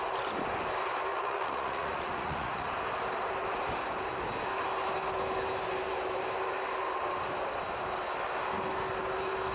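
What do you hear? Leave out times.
Boeing 767-400's General Electric CF6 turbofan engines running at low power while the airliner lines up for takeoff: a steady jet whine over a broad rushing hum, swelling and easing a little but with no takeoff spool-up.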